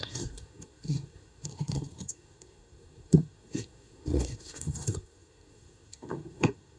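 Loose metal costume-jewelry earrings clinking and rustling as a hand picks through a pile of them on a table: scattered light clicks, with one sharper click about three seconds in.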